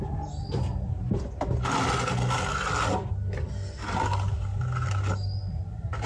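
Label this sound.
trowel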